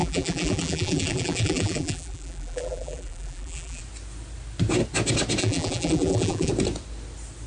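Scratch-off lottery ticket being scratched with the edge of a round coin-style scratcher token: two bursts of rapid back-and-forth scraping, each about two seconds long, with a pause of a few seconds between them.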